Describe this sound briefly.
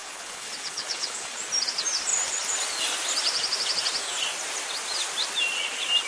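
Songbirds chirping and giving fast trills over a steady background hiss, a nature ambience track.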